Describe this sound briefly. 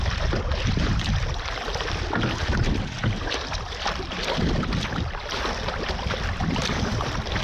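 Sea kayak under way in choppy water: paddle strokes splashing in a steady rhythm and small waves slapping the hull. Wind rumbles on the microphone throughout.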